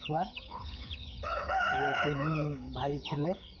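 A desi rooster crowing once, one long drawn-out call of about a second and a half starting about one and a half seconds in.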